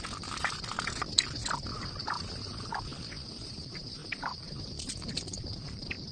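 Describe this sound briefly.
Pencil scratching and tapping on paper in short, irregular strokes, heard faintly over a steady high hiss.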